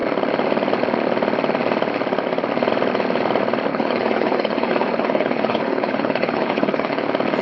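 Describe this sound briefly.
RC model biplane's motor running steadily at low throttle, heard from on board with its propeller turning, with no revving.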